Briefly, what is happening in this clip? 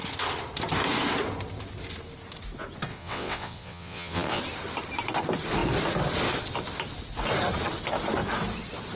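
A loaded wheelbarrow pushed up a metal mesh trailer ramp and across a wooden trailer deck, giving several spells of clatter and knocks mixed with the rustle of uprooted spruce shrubs.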